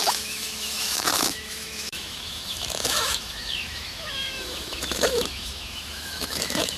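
Grass being pulled up by hand, several short rustling rips of stems tearing out of the ground, each a second or two apart.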